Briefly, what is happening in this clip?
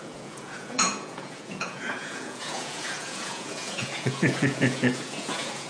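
A baby's hand slapping a plastic high-chair tray.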